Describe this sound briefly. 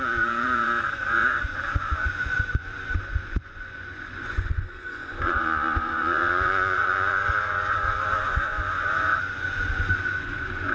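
Dirt bike engine revving up and down continuously as the rider works the throttle around a motocross track, heard from the rider's helmet, with low thumps from bumps and landings.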